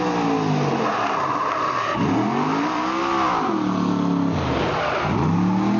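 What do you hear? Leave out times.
Engine of a motorized fire drill team race cart revving hard, its pitch rising and falling several times as it speeds down the track.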